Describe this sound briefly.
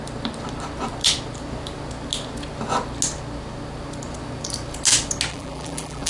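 Small sharp clicks and snaps from smartphone parts being handled and pried apart by hand, about ten of them at irregular spacing.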